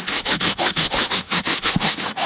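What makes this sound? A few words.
toothbrush scrubbing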